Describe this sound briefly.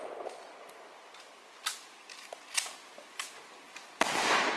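Blank gunfire from WWII-era rifles and small arms.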